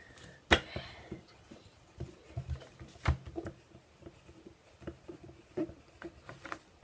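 Scattered light clicks, taps and knocks of small objects being handled close to the microphone, with one sharper click about half a second in.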